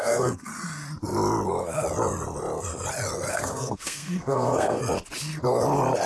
Zombie Monster growl and scream
Zombie sounds with some pitch filters and dehumanisation effects
agony, anger, angry, growl, horror, mad, monster, rage, roar, torment, voice, yell